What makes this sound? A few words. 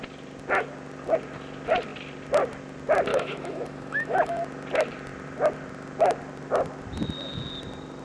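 dog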